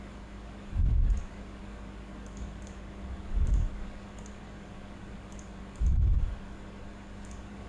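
Computer mouse clicking: about nine faint, sharp clicks, several in quick pairs. Dull low thumps about every two and a half seconds are louder than the clicks, over a steady low hum.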